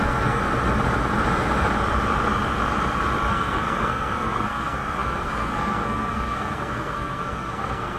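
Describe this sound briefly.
Road noise of motorcycles and scooters riding at speed: a steady drone of engines and wind.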